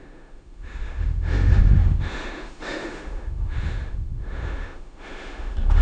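A hiker's heavy, rhythmic breathing, out of breath on the climb, about one breath every second, getting louder near the end.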